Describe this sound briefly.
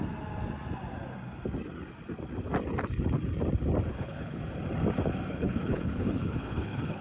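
Farm tractor's diesel engine running steadily while its hydraulics raise a tipping trailer to dump a load of manure.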